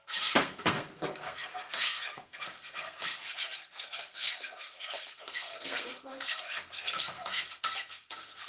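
Metal spoon, then a wire whisk, scraping and clinking irregularly against a nonstick saucepan while flour is stirred into melted butter: the roux stage of a béchamel sauce.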